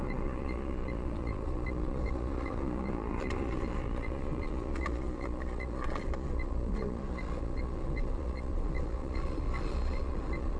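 Steady low hum inside a car idling at an intersection, with passing traffic and a faint regular ticking of about three ticks a second. A voice starts just at the end.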